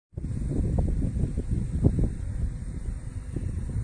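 Wind buffeting the microphone in a low, rough rumble, mixed with car noise, starting after a split second of silence.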